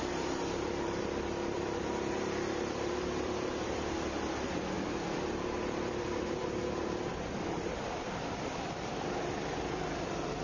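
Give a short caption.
Go-kart engine heard onboard while driving laps, its pitch rising as it speeds up and dropping as it slows for the turns, again and again, over a steady hiss.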